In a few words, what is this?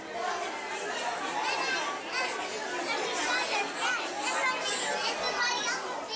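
crowd chatter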